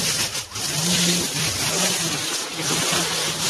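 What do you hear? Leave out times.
Gas-powered grass-cutting equipment chewing through tall, overgrown grass, its engine note shifting up and down with the load.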